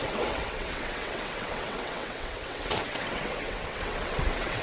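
Steady rushing noise of surf and wind at the shore, with one sharp click about three seconds in.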